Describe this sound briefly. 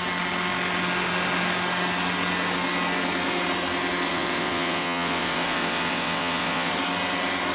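Century Condor 830 gasoline R/C helicopter's two-stroke engine and rotors running steadily as it hovers low, running smoothly.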